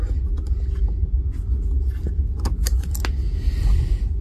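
Irregular small clicks and taps of a small Torx screwdriver working T6 Torx screws out of a laser level's plastic head housing, over a low steady hum.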